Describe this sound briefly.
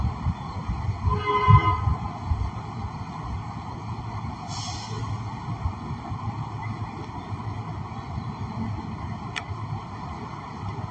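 Fountain water falling from a row of spouts into a pool, a steady splashing rush, over city street traffic.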